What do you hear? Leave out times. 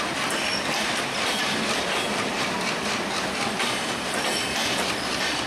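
Bangladesh Railway intercity passenger coaches rolling past on broad-gauge track, their wheels clattering over the rail joints in a steady run of clicks.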